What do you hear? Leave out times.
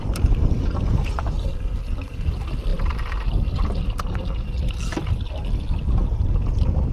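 Wind buffeting the microphone and sea water sloshing against the hull of a small fishing boat at sea.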